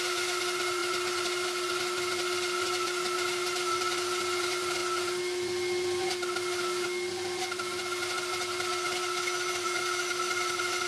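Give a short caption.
Jointer (surface planer) running steadily, a high whine over the spinning cutterhead, as a board's edge is fed across it along the fence.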